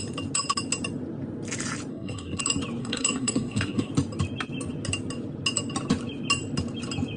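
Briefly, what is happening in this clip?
Batter being mixed in a glass bowl with a metal utensil: rapid clinks of metal against glass.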